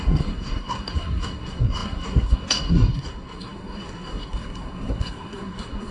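Children eating with metal spoons: spoons scraping and tapping a plate and a bowl of soup, with sipping and chewing. A fast run of light clicks runs underneath, with a few heavier knocks in the first half.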